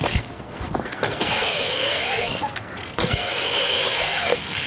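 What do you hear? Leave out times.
BMX bike riding through a concrete skatepark bowl: tyres rolling on concrete with a steady rush and a whirring that rises and falls in pitch, the rear hub ticking like a ratchet while coasting, and a couple of short knocks from the bike.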